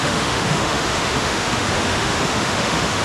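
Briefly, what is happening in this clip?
A steady, even rushing noise with no breaks, changes or separate events, like fast-flowing water.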